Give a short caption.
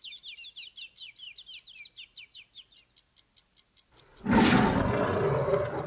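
Soundtrack outro: a big closing hit fades away.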